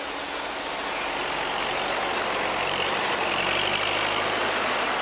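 Heavy truck engine running while it hauls a log on a chain over dirt, with a steady low hum under a rough, noisy rumble. It swells to its loudest around the middle and eases off near the end.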